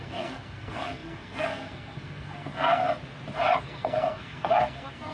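A dog barking repeatedly in short barks, with a pause about one and a half seconds in.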